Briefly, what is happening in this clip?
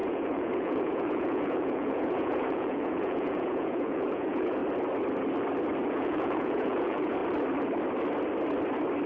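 Subway train running.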